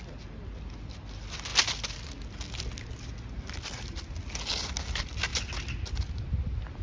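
Dry fallen leaves rustling and crackling as they are trodden and stirred, with a sharp crackle about one and a half seconds in and busier rustling in the second half.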